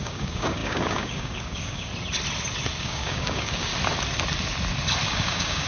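Cabbage pakora batter sizzling in hot oil in a steel kadai, a steady hiss with small crackling pops that grows louder as more portions of batter go in, about two seconds in and again about four and a half seconds in.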